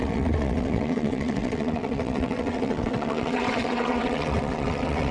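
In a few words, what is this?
engine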